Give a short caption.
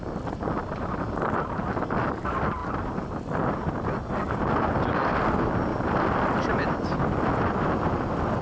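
Wind buffeting the camera microphone, a rumbling noise that rises and falls in gusts.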